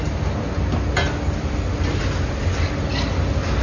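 Heavy demolition excavators' diesel engines running with a steady low rumble, with a couple of short sharp cracks of concrete and debris breaking about a second in and near the end.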